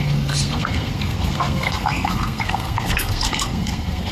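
Tibetan Mastiff biting and chewing raw meat, with irregular wet clicks and crunches.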